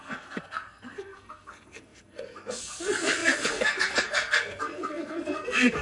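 People laughing in short chuckling bursts, with a sudden noisy rush of movement about two and a half seconds in.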